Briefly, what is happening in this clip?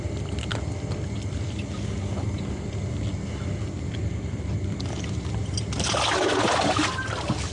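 Water splashing and dripping as a fishing net is hauled by hand into a small boat, over the steady low hum of the boat's engine.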